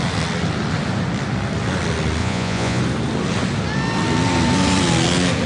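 Several small four-stroke pit bike engines revving and buzzing as they race around an indoor dirt track, sounding continuously with rising and falling pitch.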